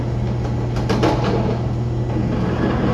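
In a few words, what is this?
drill press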